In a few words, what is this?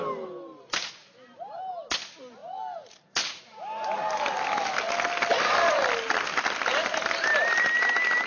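whip, crowd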